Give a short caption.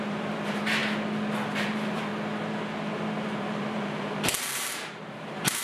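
Electric welding arc on steel checker plate: a string of short tack welds, each a brief crackling hiss.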